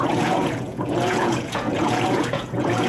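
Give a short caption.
Hotpoint HTW240ASKWS top-load washer agitating.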